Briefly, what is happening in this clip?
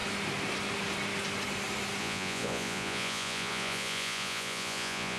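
Sawmill machinery running steadily: motors, conveyors and saws make a continuous din over a constant hum.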